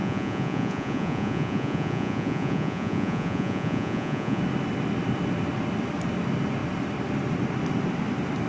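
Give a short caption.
Steady, unchanging machinery noise: a constant even rush with a faint high whine and a few faint hum tones on top.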